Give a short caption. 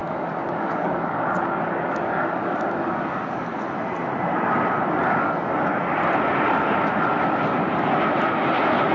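Jet airliner engines, loud and steady: first a Thomas Cook Airbus A330 on the runway with a faint whine over its engine noise.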